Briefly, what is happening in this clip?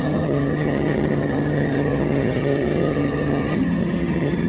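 85cc-class motocross bike engine heard close up from the bike itself, revving up and down over and over as the rider works the throttle around the track.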